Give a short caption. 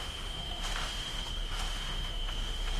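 Layered night-river soundscape: crickets droning steadily on one high pitch, with scattered crackles and clicks over a constant low rumble.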